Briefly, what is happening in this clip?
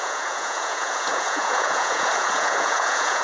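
Rushing river water heard from a kayak running riffles and small rapids.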